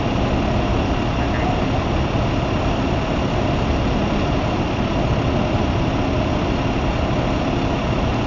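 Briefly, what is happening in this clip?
Steady idling of a parked fire-rescue ambulance's engine, an even low rumble.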